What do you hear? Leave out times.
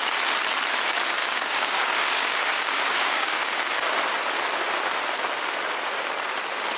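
Heavy downpour falling on tent and tarp fabric: a steady, dense hiss of rain.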